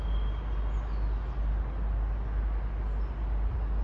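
Steady low rumble and hiss of outdoor background noise, with a few faint, short, high bird chirps.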